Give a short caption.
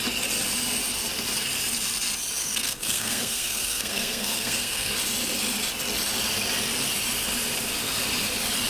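Several wind-up capsule Plarail Thomas toy trains running around a plastic track: a steady mechanical whir from their clockwork motors and wheels. A few sharp clicks come just before it, as they are set on the track.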